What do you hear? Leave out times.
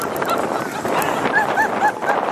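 A woman laughing hard and high-pitched, in quick runs of short shrieking 'ha' bursts, over steady wind rumble on the microphone.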